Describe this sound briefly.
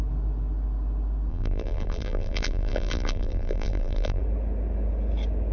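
Steady low rumble of a car heard from inside the cabin.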